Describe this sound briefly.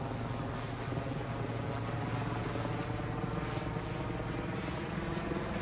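Sikorsky S-76 helicopter flying overhead, its rotor and engines loud and steady throughout. The pitch sags slowly and rises again as it passes.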